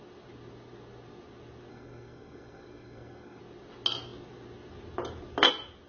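Hands kneading crumbly kibe dough in a plastic bowl, with three sharp knocks in the second half, the last the loudest, over a steady low hum.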